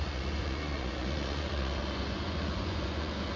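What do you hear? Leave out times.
Kobelco SK220 crawler excavator working: its diesel engine runs steadily under hydraulic load, swelling slightly as it digs and slews.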